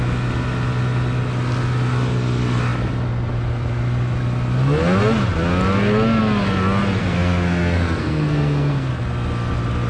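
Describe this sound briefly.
Snowmobile engine running at a steady pitch at low speed in deep snow, with several short throttle blips where the revs rise and fall.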